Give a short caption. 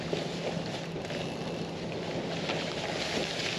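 Wind and choppy lake water around a small aluminium fishing boat.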